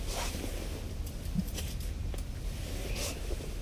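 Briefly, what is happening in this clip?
Soft rustling and a few light clicks of handling as a hooked fish is brought up through the ice hole, over a steady low rumble.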